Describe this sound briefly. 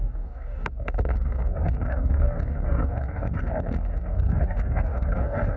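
Steady muffled underwater rumble and water noise picked up by a submerged camera.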